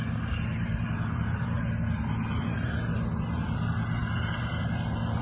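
A motor vehicle engine running steadily, a constant low hum.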